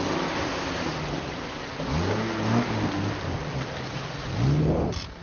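Land Rover Discovery 4x4 engine revving in three rising bursts as it drives through a muddy river crossing, its tyres churning mud and water, with a few sharp knocks near the end.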